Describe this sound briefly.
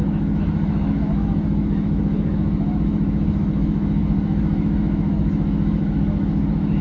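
Northern Class 150 diesel multiple unit running along, heard from inside the carriage: a steady low drone from its underfloor Cummins diesel engine over a lighter rushing of wheel and track noise.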